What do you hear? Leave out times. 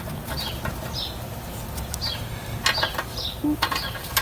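Small clicks and taps of engine parts being handled by gloved hands.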